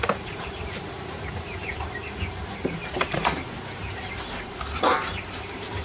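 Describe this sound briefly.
Metal starter-motor parts being picked up and clinked against each other and the sides of a steel basin: scattered sharp clinks over a low steady background.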